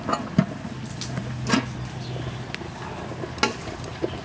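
Lid of a large aluminium steamer pot being taken off, giving a few sharp metal clanks and knocks, the loudest in the first two seconds. A steady low hum runs in the background.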